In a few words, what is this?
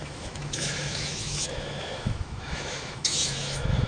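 aerosol spray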